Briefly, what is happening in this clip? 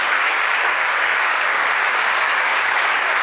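Audience applauding.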